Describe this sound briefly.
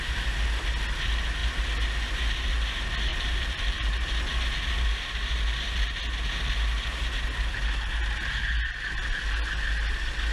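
Racing kart engine running hard at high revs on track, its pitch wavering a little as the driver lifts and accelerates through corners. A constant low rumble of wind buffeting on the kart-mounted camera lies under it.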